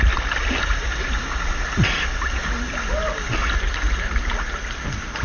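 Water sloshing and gurgling against a GoPro held right at the surface of a river pool, over a steady rush of flowing water, with a few small splashes.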